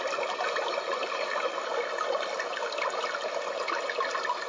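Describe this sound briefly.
Homedics sound machine playing a recorded running-water nature sound through its small speaker.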